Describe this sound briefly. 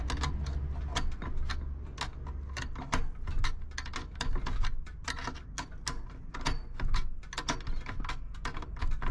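Ratchet wrench clicking in quick, uneven runs as a nut is wound a long way down a bolt being tightened.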